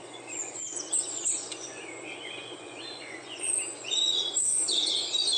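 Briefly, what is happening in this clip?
Wild songbirds singing.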